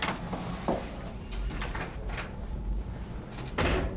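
A few light taps and clicks, then a louder door sound just before the end, which cuts off abruptly into silence.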